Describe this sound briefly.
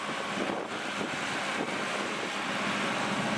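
Case IH Farmall 105U tractor's 4.5-litre four-cylinder turbo diesel running steadily, with wind buffeting the microphone.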